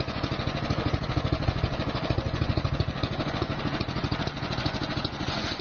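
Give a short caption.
Homemade circular table saw ripping teak into rafters, with its drive engine running steadily on a fast, even pulsing beat under the blade's cutting noise.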